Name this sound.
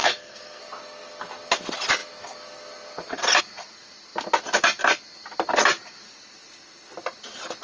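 construction handling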